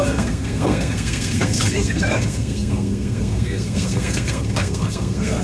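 Steady low rumble of an SRT high-speed train (KTX-Sancheon type) heard from inside a passenger car as it rolls along, with people's voices talking over it.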